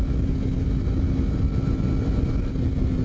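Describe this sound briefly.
Honda CBR250RR's parallel-twin engine running under way.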